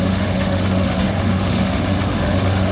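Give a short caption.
Kubota DC70 combine harvester's diesel engine running steadily with a low, even hum as the machine harvests rice and crawls through wet mud.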